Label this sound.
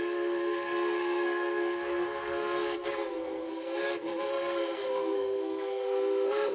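train whistle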